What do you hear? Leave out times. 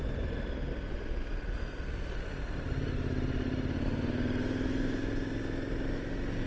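KTM 1090 Adventure R's V-twin engine running as the motorcycle rides at low speed.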